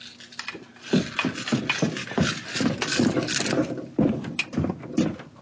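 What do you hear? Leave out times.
Handling noise from hands tying off the string wrapped around a stick handle. A couple of sharp clicks come first.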